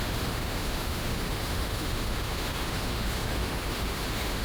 基隆火車站, Keelung City - Thunderstorms
Thunderstorms
Binaural recordings
Sony PCM D100+ Soundman OKM II
Keelung City, Taiwan, 18 July